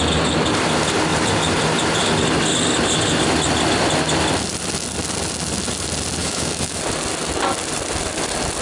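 Wood fire burning hard with electric floor fans blowing air into it: a steady rushing noise with a low hum from the fans. The sound changes abruptly about four and a half seconds in, and a single sharp click comes near the end.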